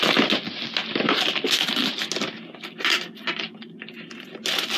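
A VHS tape case being handled: a string of plastic clicks and knocks with crinkling rustles, easing off for a moment before a rustle near the end.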